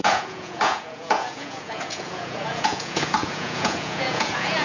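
A steel cleaver knocking on a thick wooden chopping block while a large fish is cut up: three sharp strikes in the first second and a half, then lighter, quicker knocks and scraping.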